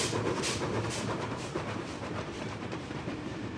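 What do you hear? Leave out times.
Steam locomotive 3265, a 4-6-0 passenger engine, working a train past.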